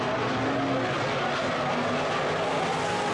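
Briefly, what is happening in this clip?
A pack of IMCA Modified dirt-track race cars running their V8 engines at speed around the oval, a loud, continuous drone of many engines whose pitch shifts as the cars lap.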